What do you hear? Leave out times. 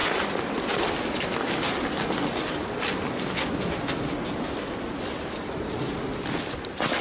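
Footsteps crunching through fresh snow on the forest floor, irregular steps in two spells.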